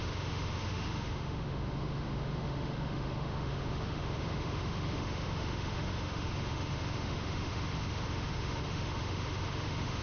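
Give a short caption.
Helicopter in flight: the steady, loud drone of its engine and rotor, with strong low hum bands under a constant hiss.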